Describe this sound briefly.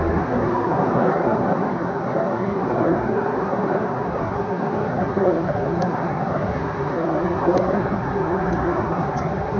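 Steady droning of a distant airplane's engines.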